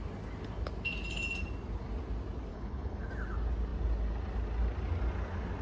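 Steady low background rumble, with a click about half a second in followed by a short, high, clear ringing tone.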